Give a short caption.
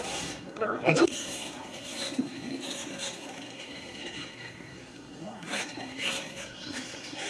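A radio-controlled monster truck's motor whining, rising and falling with the throttle, with tyre squeal.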